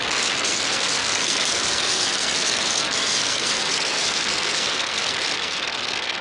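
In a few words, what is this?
wind noise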